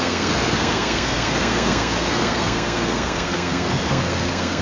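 Wind blowing on the microphone, a steady rushing hiss with a low buffeting rumble, over the rush of a fast mountain stream.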